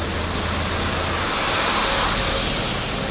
Boleslawa Krzywoustego, Szczecin, Poland
At the tram stop.